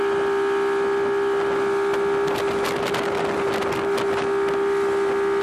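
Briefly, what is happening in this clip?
Mercury V6 outboard motor running steadily at speed, pulling a water skier, its engine note holding one even pitch throughout. A rush of wind and spray runs beneath it.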